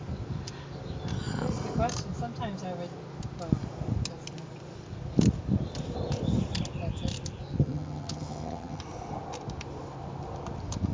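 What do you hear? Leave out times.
Hands working the plastic bonnet of a Rain Bird 100-HV sprinkler valve as it is reassembled.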